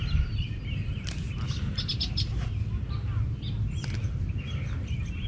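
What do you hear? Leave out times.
Wind rumbling on the microphone.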